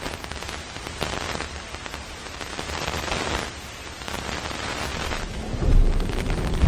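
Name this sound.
noise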